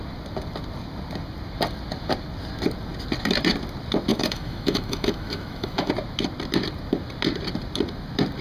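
Old, heat-softened caulking being scraped and picked off the seam of a metal eavestrough with a hand tool. Irregular sharp scrapes and clicks, several a second, start about one and a half seconds in.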